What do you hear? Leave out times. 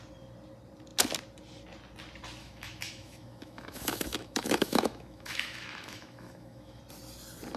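Hard plastic toy animal figures clattering and rustling against each other as a hand rummages through a box full of them. The sound comes as irregular knocks and scrapes.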